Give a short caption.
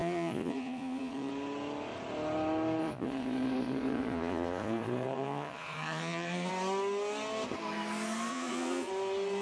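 Supercar engines, a Ferrari and Porsche 911s among them, accelerating hard one after another. The pitch climbs through each gear and drops back sharply at every upshift.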